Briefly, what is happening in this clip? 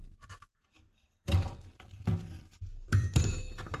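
A series of knocks and clinks, about seven in all, as an Xbox One S motherboard with its fan and aluminium heatsink is handled and set against a rubber work mat.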